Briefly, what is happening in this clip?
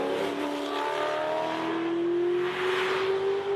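Mercedes SLS AMG's 6.2-litre V8, through a Supersprint full exhaust with headers, metallic sports cats and an X-pipe, accelerating hard.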